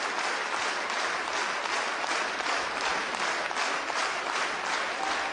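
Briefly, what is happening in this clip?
A large theatre audience applauding.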